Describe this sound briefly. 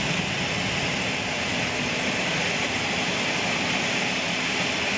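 Twin turboprop airliner, a Bombardier Dash 8 Q400, running its engines with propellers turning.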